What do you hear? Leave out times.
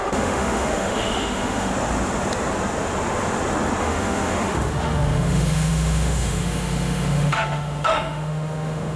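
City street traffic noise with car engines running.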